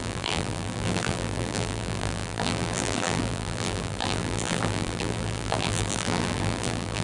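Paper pages of a hardcover comic book being turned by hand: quiet rustling broken by a series of sharp little flicks and snaps as each page is lifted and let fall.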